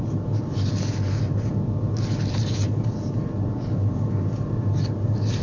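Soft rustling of a folded ribbon bow handled between fingers, in a few brief patches, over a steady low hum.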